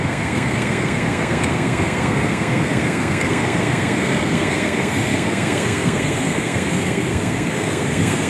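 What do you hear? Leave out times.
Steady noise of sea surf washing onto the shore, swelling and easing slowly, with some wind on the microphone.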